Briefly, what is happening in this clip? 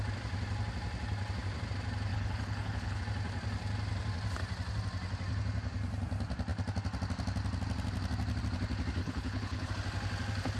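Suzuki KingQuad ATV's single-cylinder four-stroke engine idling steadily in neutral.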